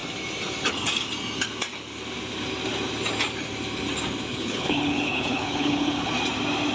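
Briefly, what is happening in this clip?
Plasser SVM 1000 track-laying machine at work, with irregular metallic clanking and knocking over its running noise.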